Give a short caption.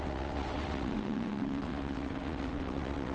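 Sport motorcycle engine at speed, its revs climbing and dropping repeatedly through gear changes and throttle, over a dense rush of road and wind noise.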